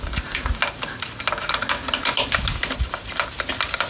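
Light, irregular clicks and taps as a Torx T30 screw is turned in by hand to refit the motorcycle's chain guard, with small metal-on-plastic handling noises.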